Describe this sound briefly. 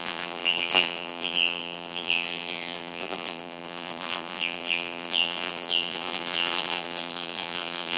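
Woodland birds singing and calling.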